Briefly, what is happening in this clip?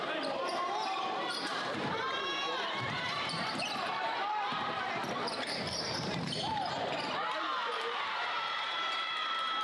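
Live basketball game sound in a gym: a basketball being dribbled on the hardwood floor amid the voices of players and spectators, echoing in the hall.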